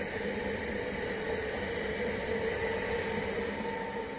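Electric multiple unit passing close by at speed: a steady rumble of wheels on rail with a steady whine, easing a little as the last car goes by. A brief loud burst of noise right at the end.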